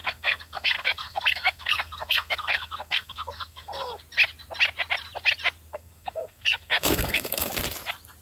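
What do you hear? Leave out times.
Chukar partridges calling in quick runs of clucking "chuk" notes.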